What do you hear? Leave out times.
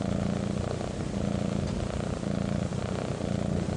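Tabby kitten purring, a faint, steady, pulsing low rumble.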